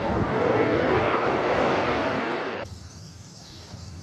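Jet aircraft roar swelling to a peak and then cutting off abruptly just under three seconds in. It gives way to a much quieter, steady outdoor background of wind noise, with a short high chirp.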